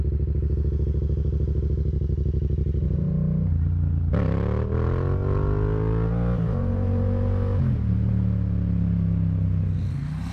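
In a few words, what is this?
motorcycle engine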